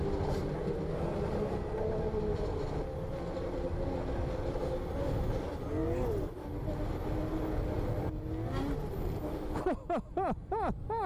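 Polaris two-stroke snowmobile engine running at trail speed, its revs climbing. Near the end the engine pitch swings up and down sharply several times.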